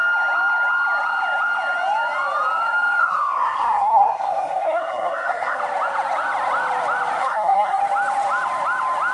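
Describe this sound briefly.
Several emergency-vehicle sirens sounding at once from the airport fire and rescue vehicles.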